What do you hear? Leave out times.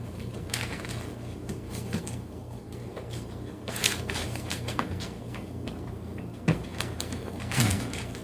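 Wooden rolling pin rolling out pie-crust dough on a floured sheet of wax paper: rustling and scraping of the paper, with scattered light knocks from the pin.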